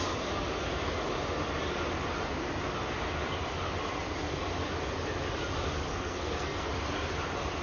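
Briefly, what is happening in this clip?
Steady low rumbling drone of body-shop background noise.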